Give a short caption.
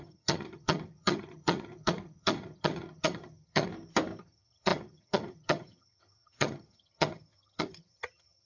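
A blade chopping bamboo.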